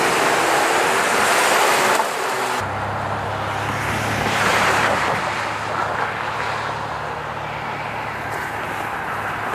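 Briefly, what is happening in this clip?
Street traffic: car engines running and vehicles passing on a wet, slushy road.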